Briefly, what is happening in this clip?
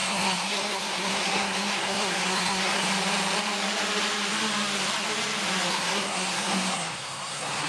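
Homebuilt quadcopter's four electric motors and propellers running at speed.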